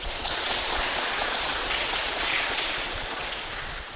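Audience applauding, an even clatter of many hands that starts suddenly, holds for about four seconds and tails off near the end.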